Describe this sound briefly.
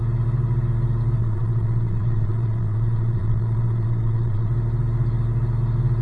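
Heavy tow truck's engine idling steadily with a low, even hum.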